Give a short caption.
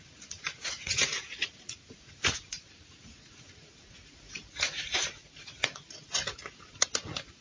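Doll-size fabric dress rustling and scraping as it is pulled onto a plastic fashion doll, with light plastic clicks from the doll's limbs being handled. The sounds come in short, irregular scrapes and ticks with brief pauses between them.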